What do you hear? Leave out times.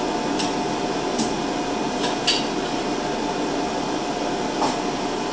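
A handful of light, sharp clicks and clinks as brass rifle cases and a clipboard are handled.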